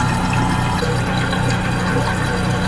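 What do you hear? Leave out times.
Toilet cistern refilling through its float-valve fill valve.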